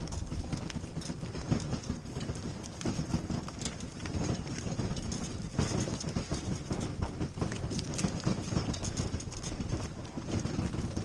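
Hooves of a harnessed driving mare and a ponied colt clip-clopping at a walk on a dirt track, with the light rattle of the cart and gusty wind rumbling on the microphone.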